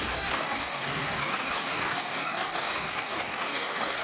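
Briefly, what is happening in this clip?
Remote-control toy sports car driving over stone paving, its small motor and wheels making a steady whirring rush.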